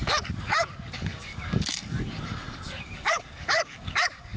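A Belgian Malinois barking in bursts at a decoy during protection bite work: three quick barks at the start, then a run of four more near the end. A single sharp crack comes in the pause between them, about two seconds in.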